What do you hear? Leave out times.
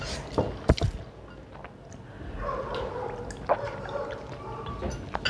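Close-miked eating and drinking: scattered clicks and knocks of hands and dishes at the table.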